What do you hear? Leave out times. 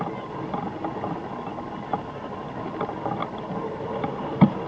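Ambient sound at a youth soccer match: a steady background murmur with scattered sharp knocks.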